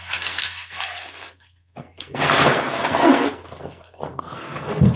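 Packing peanuts rustling as they are scooped out of cardboard boxes by hand, in several bursts with a brief pause about one and a half seconds in and the loudest handful a little past halfway.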